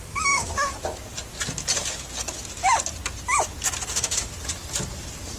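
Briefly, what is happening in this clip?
Puppy whimpering in four short, high cries, the last two falling in pitch, as it strains to climb up a deck step.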